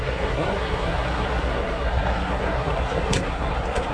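Semi truck's diesel engine running with a steady low rumble, and a single sharp click about three seconds in.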